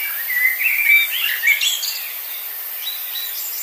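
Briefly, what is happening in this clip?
Small birds chirping and twittering steadily, many short high calls overlapping.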